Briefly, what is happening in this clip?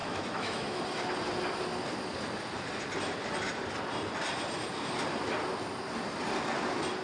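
Geneva TPG low-floor trams rolling along street track, wheels clattering over rail joints and switch points in bursts of clicks.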